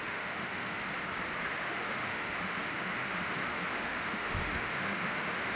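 Steady rushing of a waterfall and fast-flowing mountain stream, with a brief low thump a little after the middle.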